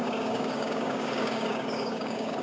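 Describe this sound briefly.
Steady drone of a small coastal cargo ship's engine under way, a continuous low hum over a hiss.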